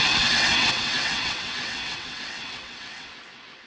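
A steady rushing noise that fades away over about four seconds.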